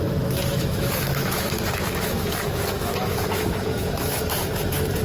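Fast-food kitchen background: a steady low hum with scattered light clicks and clatter, and no clear voices.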